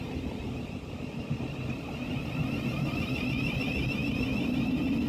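Thameslink Class 700 electric multiple unit at the platform, running with a steady low hum and a faint high whine above it, the hum growing a little stronger toward the end.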